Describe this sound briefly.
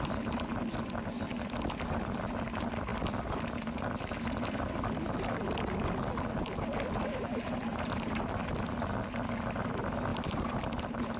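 Specialized Rockhopper Comp mountain bike descending a dirt trail: a steady rushing rumble of tyres and wind on the microphone, with a low hum throughout and scattered clicks and rattles from the bike over rough ground.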